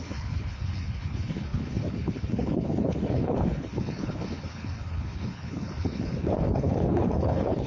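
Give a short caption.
Union Pacific mixed freight train rolling through a grade crossing: a continuous rumble and clatter of passing cars. Gusts of wind buffet the microphone in irregular surges.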